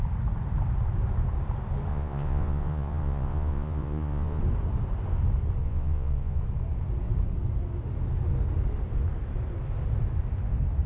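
A car driving, heard from a microphone on its roof: a steady low rumble of wind on the microphone mixed with road and tyre noise.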